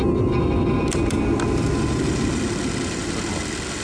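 A low, dark rumbling drone that fades out gradually, with two or three sharp clicks a little over a second in.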